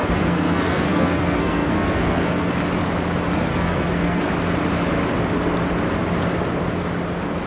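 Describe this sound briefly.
Steady rush of wind and water.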